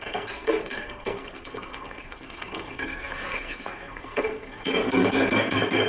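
A metal spatula scrapes and clinks against a metal kadai as thick mutton curry is stirred while it fries down in its spices (kasha). There is a faint sizzle of frying, and a quick run of clatters about four and a half seconds in is the loudest part.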